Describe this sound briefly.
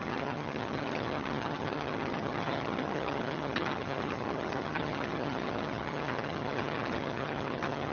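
Steady rain falling on window glass: an even wash of noise with a few separate drop ticks standing out.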